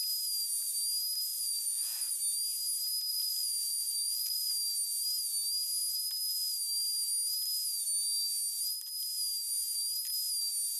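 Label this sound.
router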